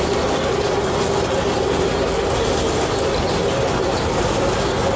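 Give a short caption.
Whole gurame fish deep-frying in a wok of hot oil: a steady bubbling sizzle.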